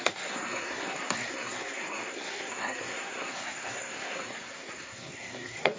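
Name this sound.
chopping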